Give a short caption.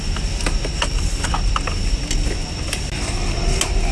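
Small clicks and rustling from hands handling wiring and plastic dashboard trim.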